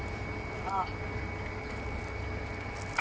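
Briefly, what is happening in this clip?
A few scattered light metal clicks and knocks of a hex key and bolts as a brake disc and caliper bracket are fitted to an electric scooter's hub motor, over a steady low rumble and hum.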